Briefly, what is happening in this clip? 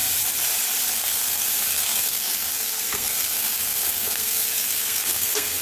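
Chopped vegetables (capsicum, onion, crushed peas and carrot) sizzling steadily in hot oil in a steel kadhai as they are tipped in.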